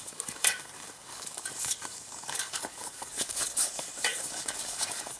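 Rubbing and scuffing of a partly inflated rubber inner tube being worked by hand into a loose bicycle tyre, with scattered light clicks and taps.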